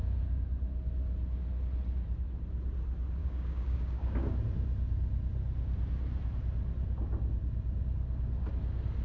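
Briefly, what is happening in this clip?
Sailing yacht's inboard diesel engine running steadily under way, a continuous low drone.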